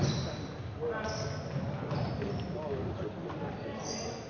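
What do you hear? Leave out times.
Futsal being played in an echoing sports hall: the ball being kicked and bouncing on the floor, short high-pitched squeaks of shoes on the hall floor, and players calling out to each other.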